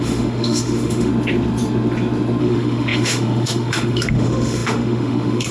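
Balut (duck egg) shells being cracked and peeled by hand: scattered small clicks and crackles, with a cluster in the second half, over a steady low hum.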